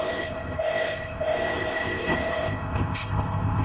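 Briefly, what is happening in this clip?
Train running with a steady rumble and rail clatter.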